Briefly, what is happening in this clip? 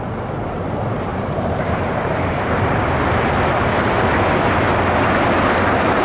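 Rubber-tyred Tokyo Monorail train passing by on its elevated concrete guideway.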